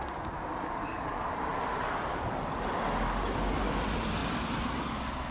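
Road traffic going by, a steady rush of tyre and engine noise that swells about three seconds in as a vehicle passes, then eases off.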